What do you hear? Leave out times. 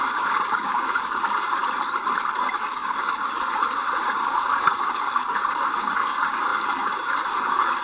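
Shallow river running over stones.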